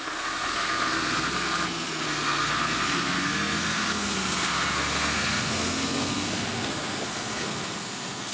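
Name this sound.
truck engine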